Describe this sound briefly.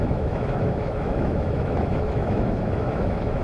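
Steady wind noise on a bicycle's handlebar-mounted camera microphone, mixed with the rolling rumble of the tyres on a tarmac path while riding.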